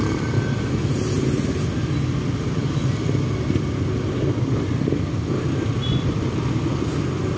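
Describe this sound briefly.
Motorcycle and motorcycle-tricycle engines running in slow, congested road traffic: a steady low drone.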